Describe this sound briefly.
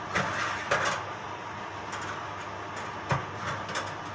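Metal baking tin scraping and clattering as it is slid out across an oven's wire rack.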